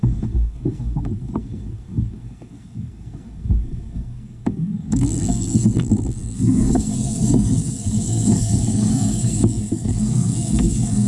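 Knocks, bumps and low rumbling from someone shifting about and handling gear in a fishing kayak. About halfway in, a steady high hiss starts suddenly and keeps going.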